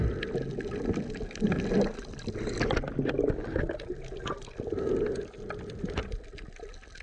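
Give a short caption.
Water moving and bubbling around an underwater camera, muffled and low, with irregular sharp knocks and surges throughout.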